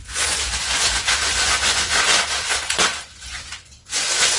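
Plastic courier mailer bag crinkling and rustling in spells as it is handled and a small packet is pulled out of it, with one sharp snap of plastic about two-thirds of the way through.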